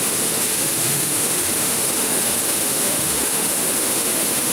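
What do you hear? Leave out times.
Heavy rain falling steadily, a dense even hiss.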